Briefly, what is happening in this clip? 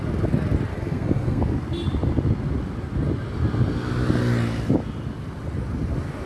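Riding a motorcycle through city traffic: the engine and road noise under wind buffeting the microphone.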